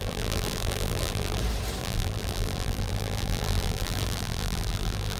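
Heavy rainstorm beating on a car, heard from inside the cabin: a steady hiss of rain and wind over a deep, constant low rumble.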